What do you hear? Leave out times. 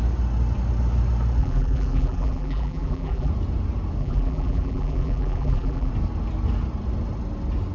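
Cabin noise of a Wrightbus Eclipse Gemini Volvo B5LH hybrid double-decker bus on the move.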